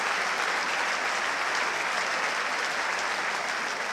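Football stadium crowd applauding and cheering a point-blank save by the goalkeeper, a steady dense wash of clapping and voices that eases off slightly near the end.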